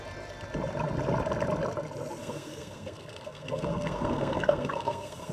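Exhaled bubbles from scuba divers heard underwater, a bubbling hiss that swells twice a few seconds apart. Near the end it cuts abruptly to a few sharp splashes of water.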